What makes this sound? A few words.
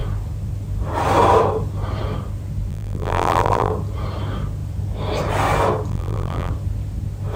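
breathing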